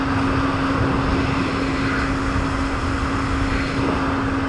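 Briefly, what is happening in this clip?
Jet ski engine running at a steady pace, a constant drone with an even rushing noise over it.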